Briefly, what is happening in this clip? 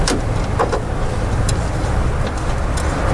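Wiring and bullet connectors being worked into a plastic clip inside a car door.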